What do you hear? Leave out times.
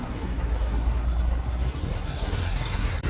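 A Renault Kangoo van's engine runs at low speed as the van creeps toward the listener.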